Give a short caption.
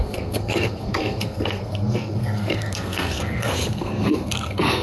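Close-up chewing and biting of food eaten by hand: wet mouth clicks and smacks with many short crunches, as from raw radish slices.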